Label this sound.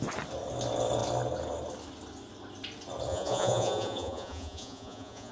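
running water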